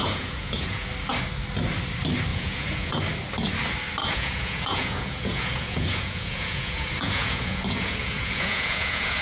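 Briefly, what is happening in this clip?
Eel pieces and chilies stir-frying in a hot wok: steady sizzling of oil, with the steel ladle repeatedly scraping and clacking against the wok.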